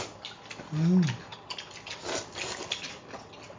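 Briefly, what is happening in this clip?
Warm kimchi noodles slurped in broth.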